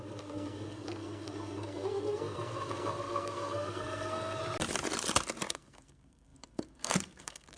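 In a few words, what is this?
plastic wrapper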